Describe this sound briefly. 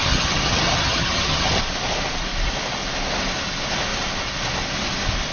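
Road and engine noise inside the cab of a vehicle driving at highway speed: a steady low rumble that surges unevenly a few times.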